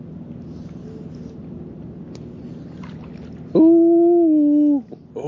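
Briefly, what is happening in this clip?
A person's voice giving two long held notes, a drawn-out call or hum.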